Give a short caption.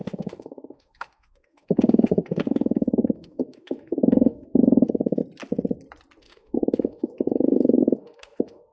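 Croakers calling underwater, picked up on hydrophones: a busy series of low croaking bursts, many close together or overlapping, with sharp clicks scattered between them.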